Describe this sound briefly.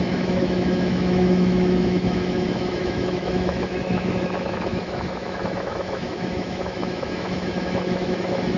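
Steady hum of a small motor running at a constant pitch.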